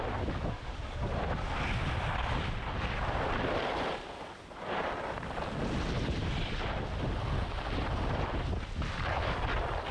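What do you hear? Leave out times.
Wind rushing over the microphone of a skier moving downhill, a heavy low buffeting, with the hiss and scrape of skis on packed groomed snow swelling and fading with the turns.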